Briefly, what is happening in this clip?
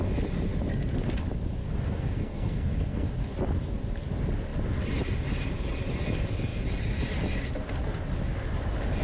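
Steady wind buffeting the microphone of a mountain biker's camera while riding, with scattered clicks and rattles.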